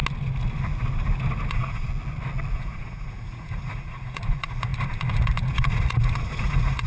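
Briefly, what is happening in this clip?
Downhill mountain bike rattling over a rough dirt trail at speed, with many sharp irregular knocks and clatters as it hits bumps. A steady low rumble of wind on the microphone runs underneath.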